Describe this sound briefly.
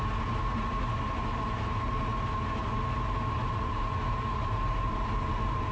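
Cockpit noise of a two-seat Lockheed F-104 Starfighter in flight: a steady rush of air and jet engine, with a constant high whine over it.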